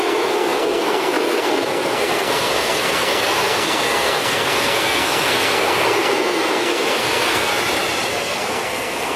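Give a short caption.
Freight train of covered hopper wagons behind a class 182 electric locomotive passing close by.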